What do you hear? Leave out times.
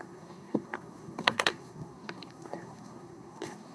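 Sea water lapping at a kayak.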